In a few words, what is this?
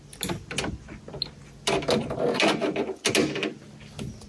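hand tool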